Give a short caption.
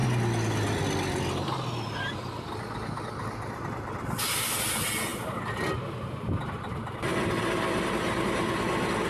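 Heavy diesel construction machinery (dump trucks and a bulldozer) running.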